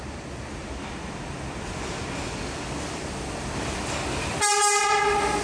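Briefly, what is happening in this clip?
R62A subway train approaching through the tunnel, its rumble growing steadily louder.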